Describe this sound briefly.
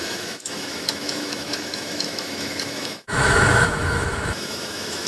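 Light metallic clicks and clinks of a Toyota Hilux front brake caliper's pads, pins and clips being worked by hand, a few sharp clicks standing out.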